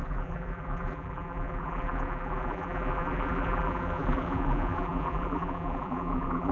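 A passing vehicle, its noise swelling to a peak midway and fading away, over a constant low rumble.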